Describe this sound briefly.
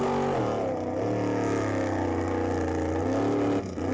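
A lifted mud truck's engine revving hard at high rpm as it churns through deep mud, its pitch repeatedly sagging under load and climbing again, with brief drops where the throttle lifts.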